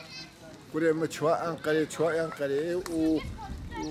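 A man speaking in bursts, with children's voices in the background and a brief high child's voice at the start.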